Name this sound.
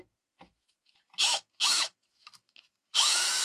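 drill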